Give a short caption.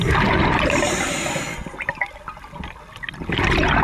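A diver's breath bubbling through a regulator underwater.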